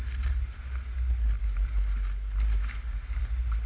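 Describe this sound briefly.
Strong wind buffeting the microphone of a small boat crossing choppy water: a heavy, unsteady low rumble that does not let up.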